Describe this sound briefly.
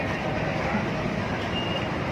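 Busy street ambience: people talking over steady traffic noise.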